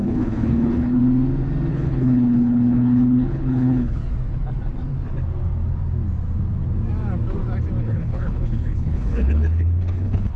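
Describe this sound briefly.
Pickup truck driving on wet roads, its engine and road noise heard from inside the cab. Over it are a voice and held low tones that change pitch in steps.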